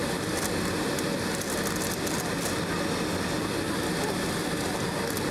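Steady low rumble and hum of a Boeing 757's Rolls-Royce RB211 engines at idle, heard inside the cabin.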